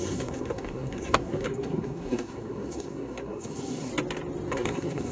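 Steady in-cabin hum and hiss of a Proton Saga 1.3 on the move, with engine, road and air-conditioning blower blended together. A few light clicks come through it.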